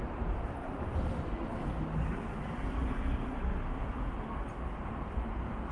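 City street ambience: a steady rumble of road traffic with no distinct events.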